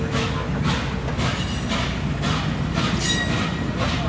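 Norfolk & Western 611 steam locomotive moving slowly with a string of passenger coaches, beating out regular hissing exhaust chuffs about twice a second. Brief high wheel squeal comes twice, about halfway through and again near the end.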